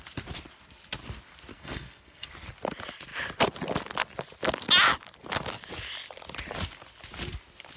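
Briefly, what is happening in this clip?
Irregular thuds and crunches of a person bouncing and moving about on a snow-covered trampoline mat.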